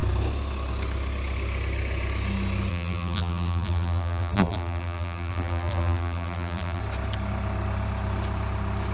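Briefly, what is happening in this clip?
JCB 3DX Eco backhoe loader's diesel engine running, its revs rising and falling as the machine works, with one sharp clank a little past the two-thirds mark.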